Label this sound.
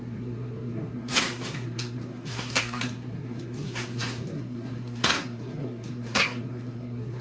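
cordless drill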